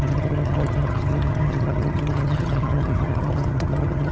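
A passing motorboat's engine drones steadily, with water sloshing as its wake washes against the float tube.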